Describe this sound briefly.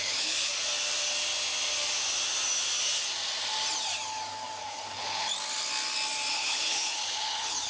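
Makita sliding compound miter saw making a test cut.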